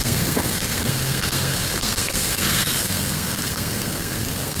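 Bacon sizzling faintly on a hot ridged grill pan: a steady low hiss with scattered small crackles.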